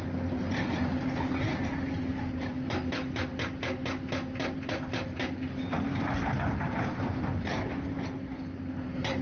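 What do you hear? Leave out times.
Hyundai crawler excavator's diesel engine running under load with a steady hum and a fast, even clatter while it digs and loads broken stone. Irregular knocks and scrapes of rock against the steel bucket and the dump truck's bed come through over it.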